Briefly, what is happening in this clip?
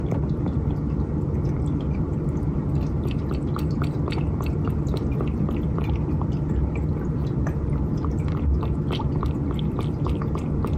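Cat eating dry kibble from a bowl: faint, irregular crunches and clicks over a steady low hum.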